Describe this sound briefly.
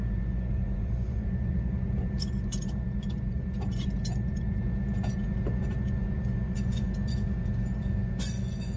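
Steel tow chain clinking and rattling in scattered sharp knocks as a J-hook axle chain is worked loose, over the steady low drone of an idling truck engine.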